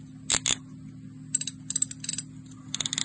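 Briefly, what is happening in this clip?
Drag knob of a Daiwa 24 Luvias LT3000-H spinning reel being turned by hand, clicking in several short runs of rapid clicks.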